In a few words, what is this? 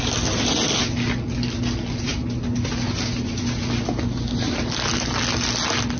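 plastic wrap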